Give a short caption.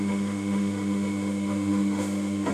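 Samsung WF80 front-loading washing machine in its wash phase: the drum motor hums steadily as the wet load tumbles and sloshes in the drum.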